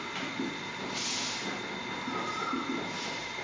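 Marker pen writing on a whiteboard: a run of short scratching strokes, with a brief squeak near the start and again past the middle.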